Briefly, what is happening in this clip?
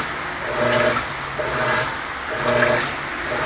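Electrolux Turbo Economia LTD11 top-load washing machine agitating a quilt load.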